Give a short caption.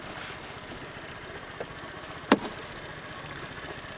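A small boat motor idling steadily.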